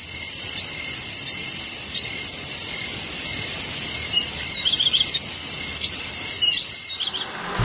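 Nature ambience: a steady high cricket trill with short bird chirps scattered over it, fading in at the start.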